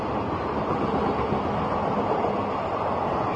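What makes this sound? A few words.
train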